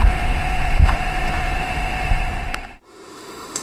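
Small air pumps on aerosol samplers standing in lake water, running with a steady whine, over lapping water with a few soft low thumps. About three seconds in it cuts to a much quieter room with a few faint clicks.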